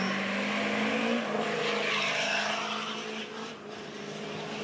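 Chevrolet Silverado diesel pickup revving hard at the line, its engine pitch rising over the first second or so, then launching at full throttle down a dirt drag strip. A rush of noise follows about two seconds in.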